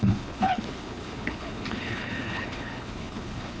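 A BenQ Genie desk lamp being put in place: one sharp knock just after the start, then a few faint clicks of handling.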